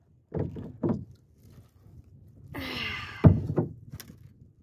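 A blue catfish being hauled aboard a kayak: short hollow thumps and knocks against the hull, the loudest about three and a half seconds in, after a brief rasping sound.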